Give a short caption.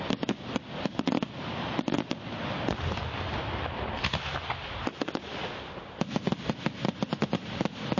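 Daytime aerial fireworks: shells bursting overhead in a continuous barrage of bangs over steady crackling.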